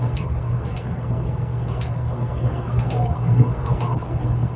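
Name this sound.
computer mouse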